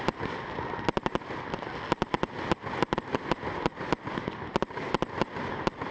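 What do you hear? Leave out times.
Aerial fireworks being fired in a continuous rapid barrage.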